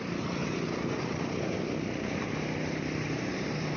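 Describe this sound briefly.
Steady rush of road traffic going by.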